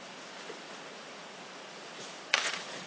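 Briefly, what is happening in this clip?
Steady background hiss with a few light metallic clicks and clinks.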